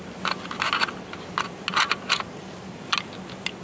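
Scattered short clicks and small knocks, about half a dozen at uneven intervals, over a steady low hum.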